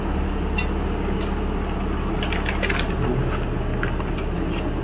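Scattered light clicks and crinkles of a plastic wet-wipes packet being handled and a wipe pulled out, with a cluster of ticks about halfway through, over a steady low hum.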